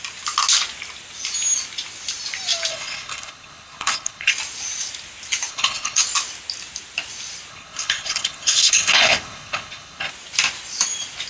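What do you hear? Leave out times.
Plastic cones on a wooden dog puzzle board knocking and clicking as a Dalmatian puppy noses among them, in scattered light taps.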